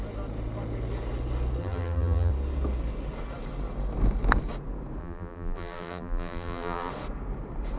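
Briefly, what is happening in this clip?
Car engine and road rumble heard from inside the cabin while driving at low speed, the low drone rising and falling as the car speeds up and slows.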